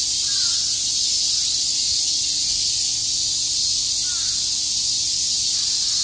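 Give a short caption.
A chorus of cicadas chirping in a continuous high, sizzling drone that holds steady throughout.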